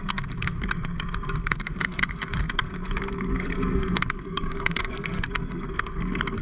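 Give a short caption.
Wheels rolling over a dirt track on a dog-drawn rig, with steady wind buffeting on the camera's microphone and a constant fine rattle of clicks.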